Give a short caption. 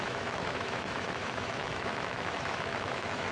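Steady rain falling onto a concrete wall, a dense, even patter of drops splashing with many small individual drop impacts.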